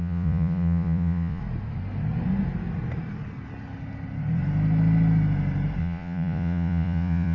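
Off-road 4x4 engine revving under load as it pushes through deep mud, surging about half a second in and again around four and a half seconds in.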